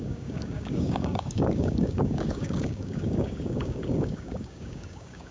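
Wind buffeting the camera microphone in an uneven, gusty low rumble, with a few faint ticks above it.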